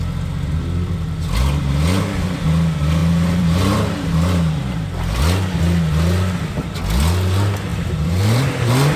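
Jeep Wrangler TJ engine revving up and down again and again as the Jeep claws through swamp mud. With one rear axle shaft snapped, it is pulling on the front wheels alone.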